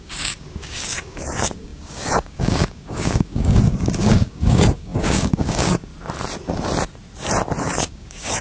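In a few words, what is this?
brush on microphone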